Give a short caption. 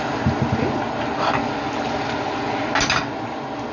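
Melted sugar bubbling in a saucepan as it caramelizes.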